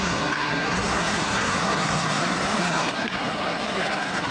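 Steady rushing noise of an indoor shooting range's ventilation, with a few faint clicks; no shots are fired.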